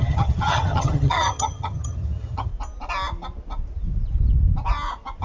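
Chickens clucking, a handful of short calls spread across the few seconds, over a low rumble that fades about a second in and comes back briefly past four seconds.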